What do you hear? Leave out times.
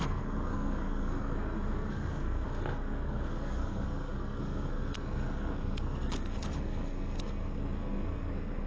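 Mercedes-Benz Citaro city bus engine running with a steady low rumble.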